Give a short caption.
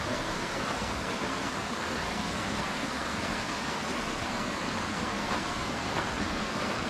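Hardraw Force waterfall: a steady rush of falling water, growing slightly louder over the span.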